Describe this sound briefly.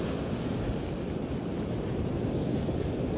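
Ocean surf breaking and washing up a sandy beach: a steady rush that swells and eases slowly, with wind buffeting the microphone.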